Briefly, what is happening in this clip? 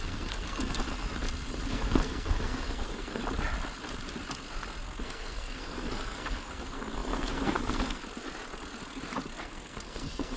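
Mountain bike (Ibis Ripmo) riding downhill on loose, rocky dirt singletrack: tyres crunching over rocks and dirt, with frequent sharp clicks and rattles from the bike.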